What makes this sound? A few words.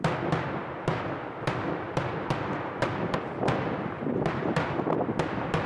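fireworks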